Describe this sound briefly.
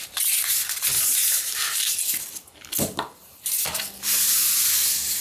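Backing paper peeled off strips of waterproof double-sided tape on a plastic mesh panel in a few short rips.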